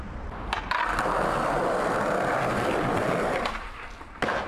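Skateboard wheels rolling over rough pavement with a steady grinding rumble, then sharp clacks of the board near the end as the skater pops it into a jump.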